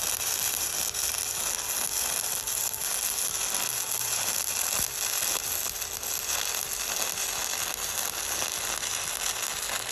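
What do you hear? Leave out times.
Stick (MMA) welding arc from a Volt TIG210BV 200 A inverter welder, crackling and sizzling steadily as a covered electrode burns along a bead on steel plate.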